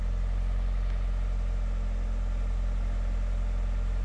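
Honda Prelude 2.0-litre 16-valve four-cylinder engine idling steadily.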